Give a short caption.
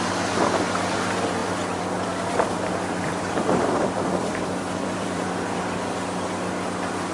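Wind blowing across the microphone over a steady low hum, with a few faint clicks.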